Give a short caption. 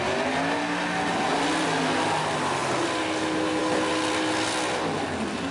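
A 565-cubic-inch Dart-block V8 in a drag-racing Vauxhall Cavalier, revving hard through a burnout with the tyres spinning.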